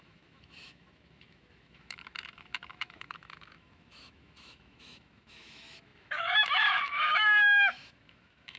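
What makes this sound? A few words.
spray can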